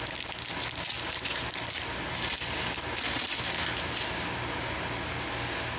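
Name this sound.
handling noise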